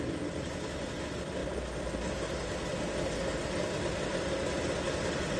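A steady, low mechanical hum in the background, with no sudden events.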